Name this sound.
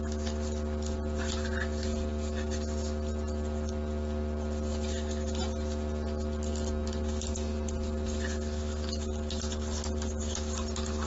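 paper folding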